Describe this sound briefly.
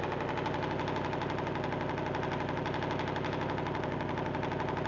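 Twin-turbocharged 5.2-litre V8 of a 2020 Shelby GT500 running steadily at low revs, its pitch rising and falling a little.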